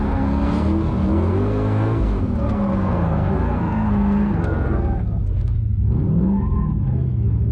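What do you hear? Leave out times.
LS-swapped V8 engine of a Mazda Miata NB heard from inside the cabin.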